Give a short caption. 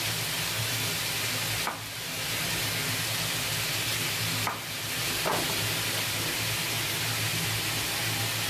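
Chicken pieces frying in hot butter in a pan, a steady sizzle. A handful of sharp knife taps on a plastic cutting board, irregularly spaced, as mushrooms are sliced.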